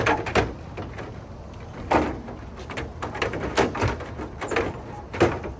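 Hard plastic grille parts being handled: a string of irregular knocks and clicks, the loudest about one and a half seconds in, about three and a half seconds in and near the end.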